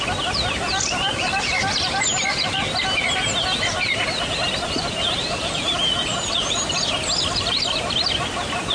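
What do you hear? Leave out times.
A dense chorus of many small birds chirping and twittering without a break, heard faintly.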